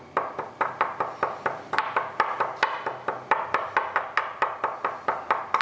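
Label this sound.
spoon handle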